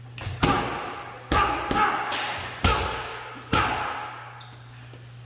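Boxing gloves smacking into punch mitts and a body shield: about half a dozen sharp punches in quick combinations, each ringing out in a large echoing room, stopping about three and a half seconds in.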